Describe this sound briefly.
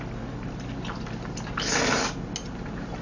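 Slurping sauce-coated glass noodles from a bowl of tteokbokki, in three bursts.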